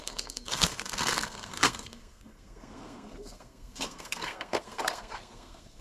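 Plastic zip-top bag of small plastic toy figures crinkling as it is handled, with two sharp clicks about a second and one and a half seconds in, then quieter rustling.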